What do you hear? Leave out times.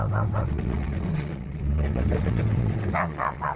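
A dog barking in quick runs of four to six barks, over the running engine of a plow-equipped SUV whose pitch rises and falls as it works back and forth.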